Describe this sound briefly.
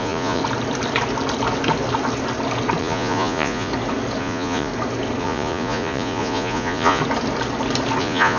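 A black ladle stirring and scooping through simmering goat-meat tamarind soup in a stainless steel pot: broth sloshing and dripping with small ticks.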